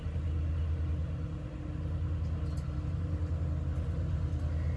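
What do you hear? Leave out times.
Diesel engine of an approaching passenger train running with a steady low drone that slowly grows louder as it nears.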